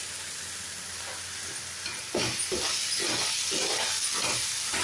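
A metal spoon stirring and scraping masala paste around a metal kadhai, a run of strokes about three a second starting about two seconds in, over a faint sizzle of the paste frying in oil on low heat.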